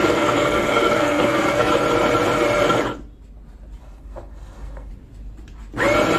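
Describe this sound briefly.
Electric food chopper (a hand-blender motor unit on a chopper bowl) mincing peeled garlic cloves.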